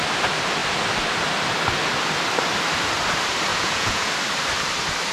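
Steady rush of a nearby waterfall and creek, with a few faint footfalls on a dirt trail.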